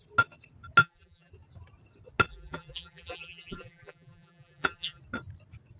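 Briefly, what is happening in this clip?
Stone pestle knocking and scraping against a stone mortar (Indonesian cobek and ulekan) while grinding a garlic and spice paste: irregular sharp clinks and knocks with quieter grinding between them.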